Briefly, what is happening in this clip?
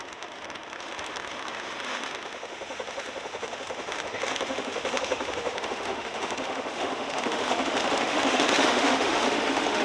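Narrow-gauge steam train, the 1867 George England 0-4-0 saddle tank Welsh Pony hauling a rake of wagons, running past.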